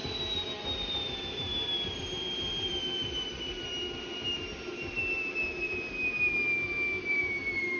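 Homemade electric jet engine being throttled down: the high whine of its electrically driven compressor falls steadily in pitch over a rough rushing roar as the thrust drops.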